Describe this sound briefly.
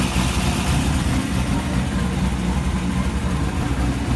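2004 Corvette Z06's 402 cubic-inch stroker V8 idling steadily.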